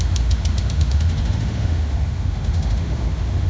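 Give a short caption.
Air-cooled Volkswagen flat-four engines of a column of Beetles and VW-based buggies running at low, near-idle speed in slow traffic: a steady, loud, low rumble.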